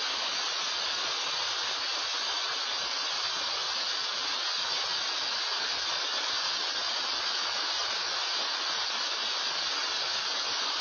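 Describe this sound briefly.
Steady rushing hiss of a mudslide of wet earth and rain pouring down a hillside, heard through a Nest security camera's microphone.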